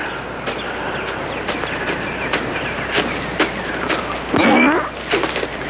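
Footsteps in orchard grass: light, scattered clicks and rustles as a man walks slowly, with a brief sound of a man's voice about four and a half seconds in.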